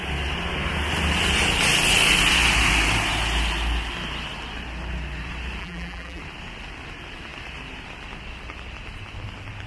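Tyres hissing on a wet road as a car passes, swelling to its loudest about two seconds in and fading away, over the steady hiss of a rainy street.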